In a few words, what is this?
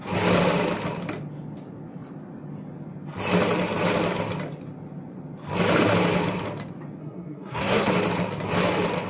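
sewing machine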